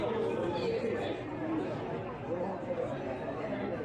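Background chatter of many overlapping voices of diners in a busy restaurant, running steadily.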